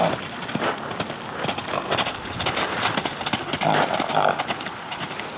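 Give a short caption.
Hoofbeats of a young KWPN (Dutch Warmblood) gelding cantering and bucking loose on an arena's sand footing: quick, irregular hoof strikes.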